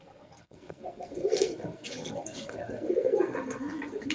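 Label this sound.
pigeon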